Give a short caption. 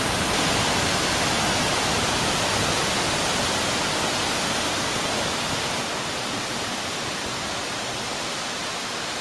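Steady rushing roar of two discharge jets of water shooting from outlets in the face of a concrete arch dam and crashing into the basin below.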